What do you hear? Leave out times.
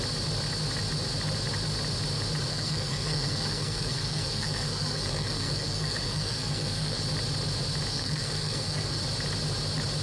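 Microlight aircraft engine running steadily, very loud and unchanging, with a steady high-pitched whine over a low drone and a haze of wind and engine noise.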